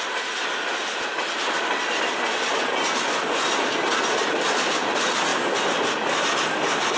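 Freight cars of a CN manifest train rolling past, a steady rumble and rush of steel wheels on rail, with wheel clacks that grow sharper about halfway through.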